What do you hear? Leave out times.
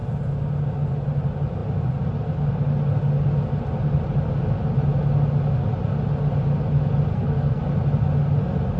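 Electrolytic capacitor wired straight to mains power failing.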